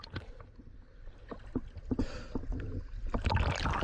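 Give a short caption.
Water gurgling and splashing close to the microphone, with many sharp clicks and slaps.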